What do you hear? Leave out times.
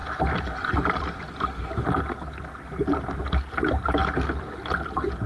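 Seabird Discovery sea kayak being paddled.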